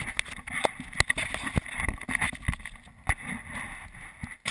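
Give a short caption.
Handling noise from an action camera being gripped and moved.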